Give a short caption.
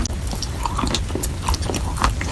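Close-mic eating of chalk softened into a wet paste: repeated wet bites, smacks and mouth clicks, over a steady low hum.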